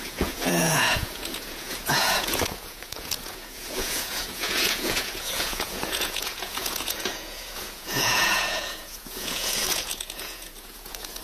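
Rustling and crinkling of clothing and boots as a person handles and laces up winter boots, in short bursts a few seconds apart.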